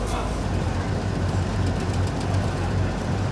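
Crowd voices in the street over the steady low hum of an idling vehicle engine, with a few sharp clicks.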